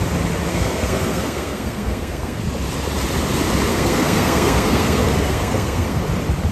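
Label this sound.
wind and water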